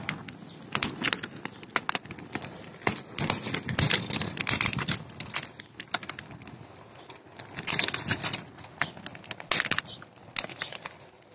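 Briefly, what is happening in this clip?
A bonfire of dry acacia branches and old boards crackling.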